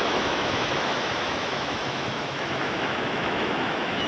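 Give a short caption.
Ocean surf, a steady even rush of waves.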